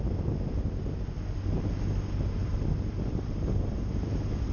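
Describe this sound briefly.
Wind buffeting the microphone of a camera on a moving touring motorcycle, with the motorcycle's engine running under it, steady throughout.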